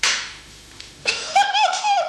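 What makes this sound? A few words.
punches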